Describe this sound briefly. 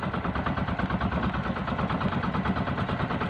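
The small engine of a motorized outrigger fishing boat running steadily under way, a loud, fast, even pulse of firing strokes.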